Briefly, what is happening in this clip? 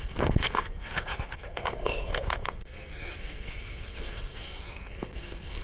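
Thin black plastic bag rustling and crinkling as it is opened by hand to take out fresh fish.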